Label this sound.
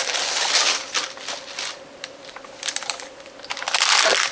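plastic wrap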